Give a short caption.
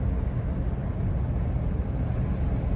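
Steady road and engine noise inside the cabin of a vehicle driving along a sealed highway: a continuous low rumble.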